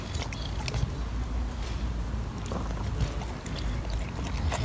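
A dog, an American Bully, licks its lips and smacks after a bite, with a few faint wet clicks over a low steady rumble.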